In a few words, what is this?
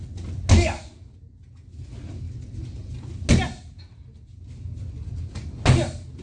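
kick shield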